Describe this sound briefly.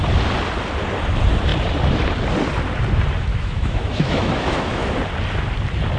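Small waves lapping and washing over rocks at the water's edge, with wind buffeting the microphone in a steady low rumble.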